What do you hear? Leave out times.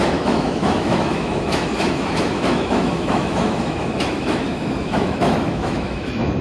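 R160 subway train running past along the platform, wheels clattering over the rail joints with a thin steady squeal. After the last car goes by, the sound fades as the train heads off into the tunnel.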